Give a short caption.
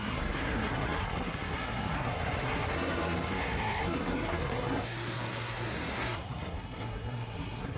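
Motorcycle running at road speed, engine noise mixed with heavy wind rush on the camera microphone.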